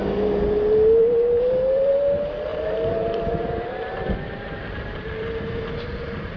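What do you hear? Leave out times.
Electric scooter hub motors whining over a steady rumble of tyres and wind while riding.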